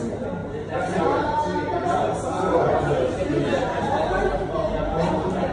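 Background chatter: several people talking at once, a steady murmur of overlapping voices with no clear words, filling a large room.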